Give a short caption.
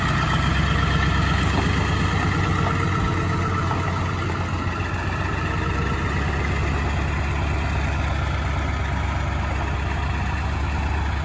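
A 2001 Ford F-550's 7.3 L Power Stroke turbo-diesel V8 idling steadily just after being started.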